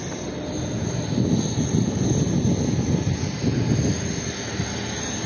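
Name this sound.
vehicle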